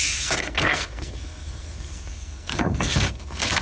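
A hand rubbing a sheet of paper against a paint-covered homemade gelli plate, with a soft brushing hiss that stops about half a second in. Near the end comes a soft peeling sound as the paper is lifted off the gel surface.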